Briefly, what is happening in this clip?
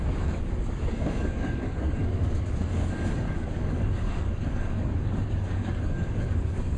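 Double-stack intermodal well cars rolling past close by: a steady rumble of steel wheels on rail with clickety-clack as the wheels cross rail joints.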